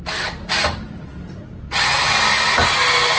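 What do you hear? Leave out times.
Einhell 18 V cordless hammer drill/driver driving a screw into hardwood: three brief squeezes of the trigger.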